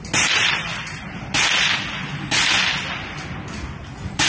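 Four single gunshots at uneven gaps of about one to two seconds, each a sharp crack followed by a short echoing tail.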